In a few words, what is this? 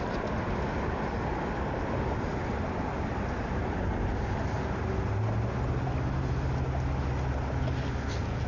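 engine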